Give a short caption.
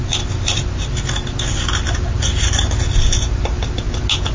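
Small metal tool scraping and chipping pressed eyeshadow out of a plastic compact.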